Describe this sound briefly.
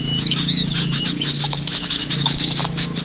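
Corn husk being torn and peeled off an ear of corn, quick crackling rustles, over birds chirping.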